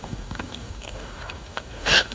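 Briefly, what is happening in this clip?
Pekingese dog chewing and nibbling at a foot through a fleece blanket, close to the microphone: faint, scattered small clicks and rustles.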